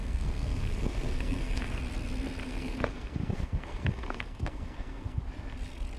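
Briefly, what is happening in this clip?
Mountain bike riding fast down a forest dirt trail, heard from an action camera on the bike: wind buffeting the microphone over the rumble of knobby tyres on dirt and leaves.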